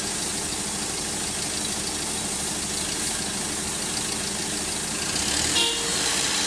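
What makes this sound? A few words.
excavator engine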